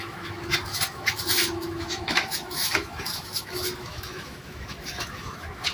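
Puppies and kittens eating from a styrofoam food box and a plastic bag: faint, scattered crinkling, scraping and chewing clicks.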